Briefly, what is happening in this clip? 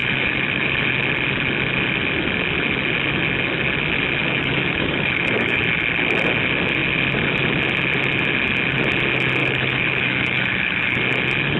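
A radio-controlled model airplane's motor and propeller droning steadily in flight, heard through the onboard camera's microphone along with wind rush; the pitch steps up and down a little a few times as the throttle changes.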